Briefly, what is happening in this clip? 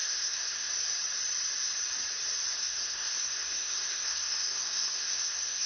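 A man breathing out in one long, steady hiss through the teeth, a slow controlled exhale held as long as possible as a breath-support exercise.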